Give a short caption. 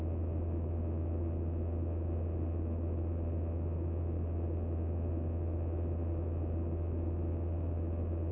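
Steady cabin drone of a Boeing 737-900ER in climb, heard from a window seat beside the engine. The CFM56-7B turbofans and the airflow over the fuselage give an unchanging noise with a strong low hum.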